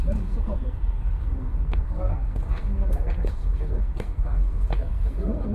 Huangxing Park, Yangpu District - Play cards
A group of older people playing cards and chatting, Binaural recording, Zoom H6+ Soundman OKM II ( SoundMap20131122- 3 )